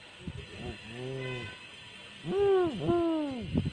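A man imitating the hooting of an Indian eagle-owl with his voice. A soft low hoot comes about a second in, then two louder hoots, each rising and then falling in pitch, about two and a half seconds in.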